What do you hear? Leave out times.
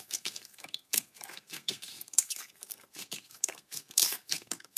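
Hands pressing and kneading glossy slime, making quick wet clicks, pops and squelches.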